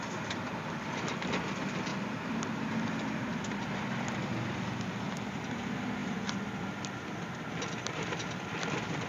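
Vehicle driving on a gravel road, heard from inside the cab: steady engine drone and tyre noise, with scattered small clicks and rattles.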